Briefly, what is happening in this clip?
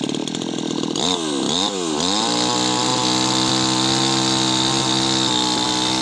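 Mini chainsaw cutting mango wood.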